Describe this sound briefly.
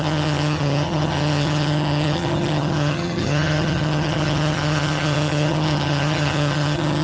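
Scattered clicks and knocks.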